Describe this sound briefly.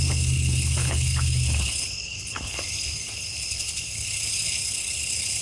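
Insects along a creek trilling steadily in a high-pitched evening chorus, with scattered faint clicks.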